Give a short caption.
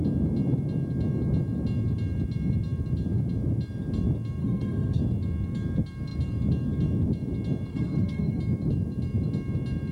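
Burlington Northern diesel freight locomotives approaching with a steady low engine and rail rumble.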